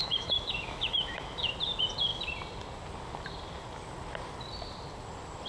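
A songbird singing a quick run of short, high, falling whistles through the first half, over a steady low background noise. Two sharp clicks come about a second and a half and about four seconds in.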